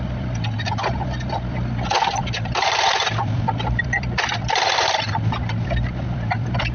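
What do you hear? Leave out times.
Bobcat 331 mini excavator's diesel engine running steadily while its hydraulic rock hammer works at a concrete slab, with metallic clinks and clatter throughout.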